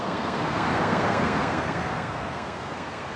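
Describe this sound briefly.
Ocean surf breaking and washing up a beach.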